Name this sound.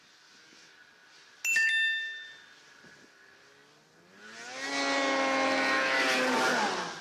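snowmobile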